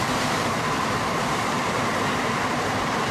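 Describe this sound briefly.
N700-series Shinkansen trains running slowly through the station in heavy snow: the rush of one train passing fades.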